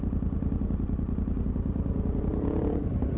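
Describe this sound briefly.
Royal Enfield Continental GT 650's parallel-twin engine running as the bike rides along.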